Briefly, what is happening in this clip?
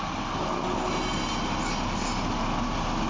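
Class 213 diesel-hydraulic locomotive running slowly while propelling a rake of passenger coaches past, the wheels rolling over the rails.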